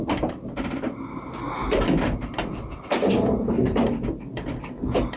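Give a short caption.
Wooden running gear of a windmill turning: the big cogged brake wheel and its gearing creaking and knocking in an uneven run of wooden clacks over a low rumble.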